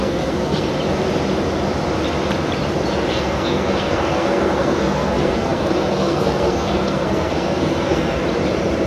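Steady low drone of a passing tanker's engines, with faint bird chirps now and then.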